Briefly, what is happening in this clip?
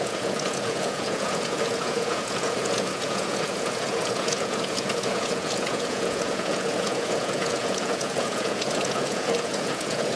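Steady heavy rain falling on a window and its ledge, a dense patter of individual drops over a continuous hiss.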